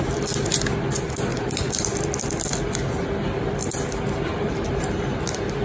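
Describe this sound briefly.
Shrimp shells being peeled by hand.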